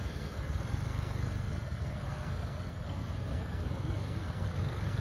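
An engine running steadily, a low rumble under a noisy hiss.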